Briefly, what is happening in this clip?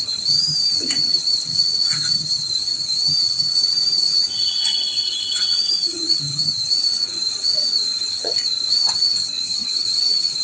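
A steady high whistle that wavers slightly and drifts a little lower in pitch, with scattered light clinks of a spoon against steel idli mould plates as batter is spooned into the cups.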